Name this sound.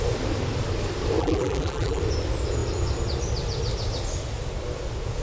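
bird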